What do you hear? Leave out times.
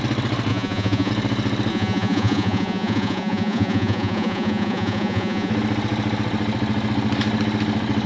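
1998 Honda Foreman 450 ES ATV's air-cooled single-cylinder four-stroke engine idling steadily.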